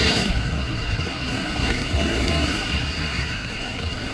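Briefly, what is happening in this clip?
2014 KTM 250 XC-W two-stroke dirt bike engine, revving up and dropping again and again as the rider accelerates and shifts. A heavy low rumble from the ride runs under it and is strongest in the later part.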